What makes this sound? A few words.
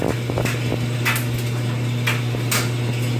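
laundry machine door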